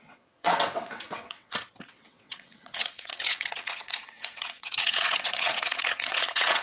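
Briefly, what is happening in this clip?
Trading card packs and blaster box packaging being ripped open: foil wrappers tearing and crinkling in bursts, with short pauses between.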